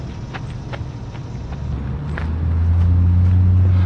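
Light footsteps on a gravel path, a few irregular taps a second, for the first two seconds. Then a steady low rumble sets in, with one sharp click about two and a half seconds in.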